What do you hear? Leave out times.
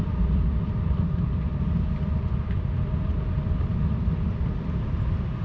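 City street ambience: a steady low rumble of traffic noise with a constant mechanical hum.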